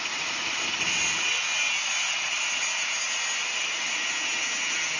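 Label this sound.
angle grinder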